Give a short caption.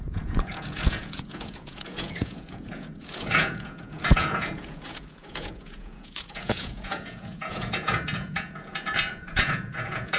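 Metal chain being unhooked and pulled free, its links clinking and rattling in irregular clanks.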